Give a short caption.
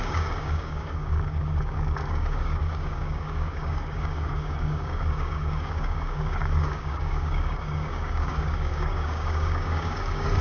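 Car driven briskly around a track, heard from a camera mounted outside on the door: continuous engine and road noise under a heavy low rumble, with a few short squeals.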